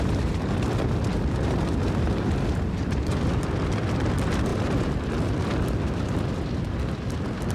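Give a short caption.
Strong wind and driving rain battering a tent, with heavy gust rumble on the microphone and a dense crackle of rain on the fabric.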